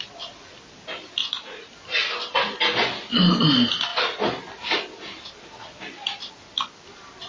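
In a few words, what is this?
computer mouse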